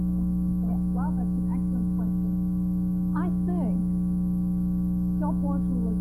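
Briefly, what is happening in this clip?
Steady electrical mains hum with a stack of overtones, the loudest thing heard, over faint conversation between two women.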